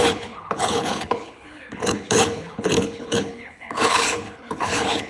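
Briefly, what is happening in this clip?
Hand scraper scraping old glue off the wood inside an early-1800s clock case, in quick short strokes that come in bursts with brief pauses between them.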